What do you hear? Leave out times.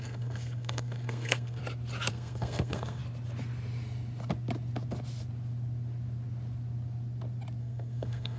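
A cardboard model box being handled.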